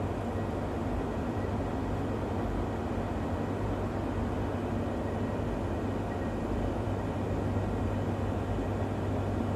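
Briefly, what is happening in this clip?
Steady flight-deck noise of an airliner descending on approach: engine drone with a constant low hum under rushing airflow, heard inside the cockpit.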